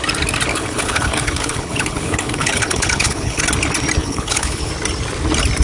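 A folding bicycle being ridden over a rough concrete lane: rapid light clicking and rattling from the bike over a low rumble of tyres and wind.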